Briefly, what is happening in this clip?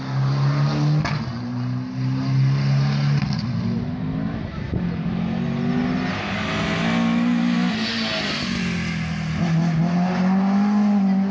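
Rally car engine under hard acceleration, the revs climbing and dropping again and again as it shifts through the gears.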